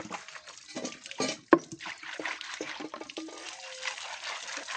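Water and paddy-field snails tipped out of a plastic bucket onto wet concrete: splashing water and the clicking clatter of snail shells, with one sharp, loud click near the middle.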